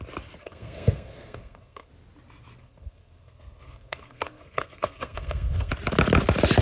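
Paper dragon puppet being handled: crinkling and rustling paper with scattered sharp clicks and taps. The clicks come faster and louder in the last couple of seconds.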